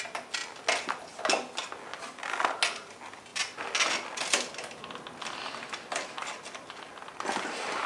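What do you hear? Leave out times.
Thin plastic bicycle mudguard, a Crud RoadRacer Mk3, being handled and fitted around the rear wheel: irregular clicks, taps and rustling as it knocks and rubs against the frame and tyre.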